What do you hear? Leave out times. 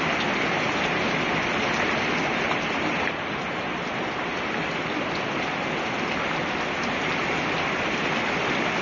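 Steady heavy rain, drops splashing into water in a plastic tub.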